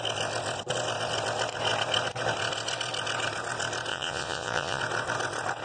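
Scroll saw with a No. 2 blade cutting through thin walnut: a steady reciprocating buzz of the blade in the wood, with a low motor hum underneath.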